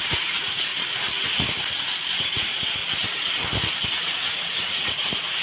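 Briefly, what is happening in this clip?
Small steel bolt blanks tumbling in a rotating steel drum: a steady, dense metallic rattle with a hiss, and the many pieces clattering together continuously.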